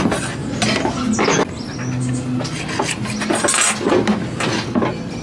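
Steel square and metal ruler being set down and shifted on pine boards: a run of light metal clinks and knocks against the wood, the loudest cluster a little past the middle.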